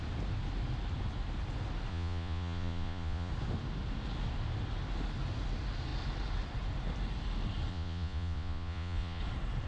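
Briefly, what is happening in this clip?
Steady wind noise on a GoPro's microphone from riding a bicycle through wet city streets, with a constant low rumble of road and traffic noise underneath.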